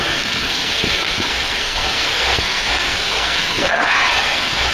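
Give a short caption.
Steady hiss of rushing water from a nearby creek or falls, with a few light clicks from steps on rock.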